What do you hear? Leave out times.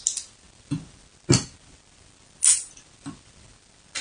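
Small plastic Lego bricks clicking and tapping as they are handled and pressed together, a dozen or so faint, scattered clicks with silence between them.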